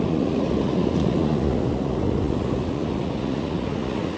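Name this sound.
ocean surf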